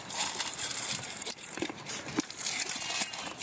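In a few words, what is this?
sheep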